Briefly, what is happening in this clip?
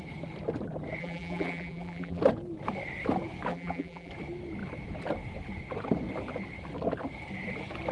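A small spinning reel (HE 1000) cranked in stretches during a lure retrieve: a thin high whir that starts and stops, over small splashes and knocks of water against a wooden outrigger boat.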